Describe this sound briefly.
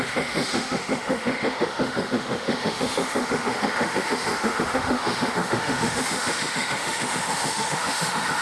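Austerity 0-6-0 saddle tank steam locomotive working a passenger train past.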